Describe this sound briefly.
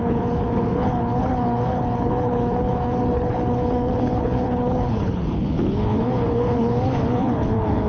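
Honda F20C 2.0-litre four-cylinder engine in a classic hydroplane running hard at racing speed, over the hiss of spray and wind.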